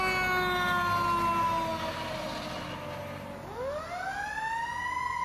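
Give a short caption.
Fire engine sirens wailing in slow rising and falling sweeps.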